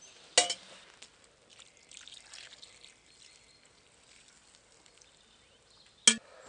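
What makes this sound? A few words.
campfire doused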